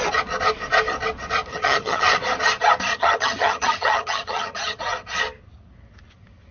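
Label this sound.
file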